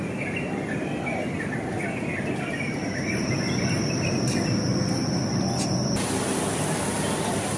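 Outdoor morning ambience: birds chirping, with an insect's steady high trill for a few seconds, over a low background rumble. About six seconds in it cuts to a steady hiss.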